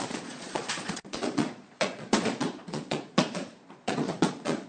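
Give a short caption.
Punches and kicks landing on heavy bags and held kick shields: a rapid, irregular run of thuds and slaps from several people striking at once.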